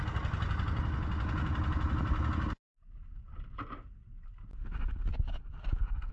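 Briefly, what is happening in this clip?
Small boat under motor power running at speed: a steady engine drone mixed with rushing wind and water.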